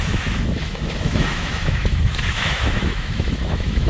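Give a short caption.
Wind rumbling on a GoPro Hero 7 Black's microphone during a ski run.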